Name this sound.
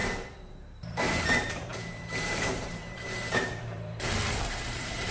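sewing machine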